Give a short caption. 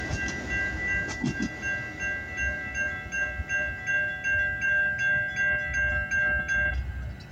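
Railroad grade crossing warning bells ringing steadily as the tail of a Metra commuter train clears the crossing and its rumble fades.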